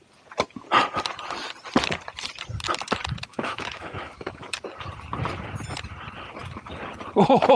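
Mountain bike descending a rocky, dusty trail: tyres rolling over dirt and stone, with frequent irregular rattles and knocks from the bike. Near the end a short, loud pitched sound stands out.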